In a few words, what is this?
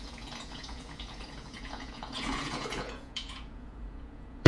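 bong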